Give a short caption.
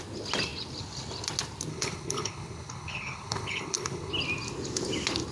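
Outdoor ambience of irregular sharp cracks and snaps, scattered through the whole stretch, over small birds chirping.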